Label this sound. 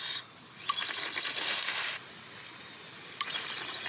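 RC car motor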